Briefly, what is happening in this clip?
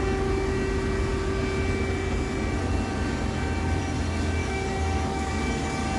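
Hardinge XR700 vertical machining center running with its power on.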